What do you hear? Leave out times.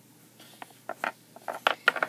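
Small hard polymer clay charms clicking and tapping as they are handled and set down on a hard shelf.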